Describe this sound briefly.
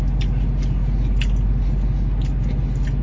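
Steady low rumble of an idling car heard from inside the cabin, with the small clicks and smacks of a man chewing a burger.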